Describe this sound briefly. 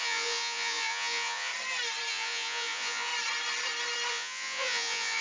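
Angle grinder with a sanding disc running.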